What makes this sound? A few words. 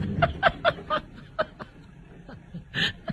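laughter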